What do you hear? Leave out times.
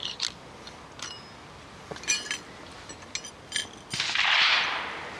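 Muzzle-loading percussion pistol being handled and loaded.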